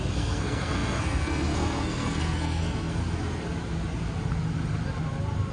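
Street traffic: car and motor-scooter engines running, with a steady low engine hum throughout and a vehicle passing close about one and a half to two and a half seconds in.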